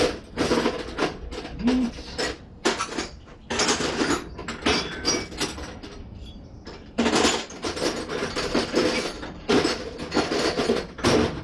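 Metal hand tools clattering and clinking as they are rummaged through in a toolbox, in irregular bursts with a quieter pause about five and a half seconds in.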